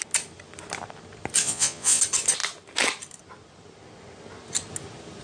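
A pair of small haircutting scissors being taken out of a plastic sleeve and handled: scattered crinkles and light clicks, with a quick run of them between about one and a half and three seconds in, then a quieter stretch.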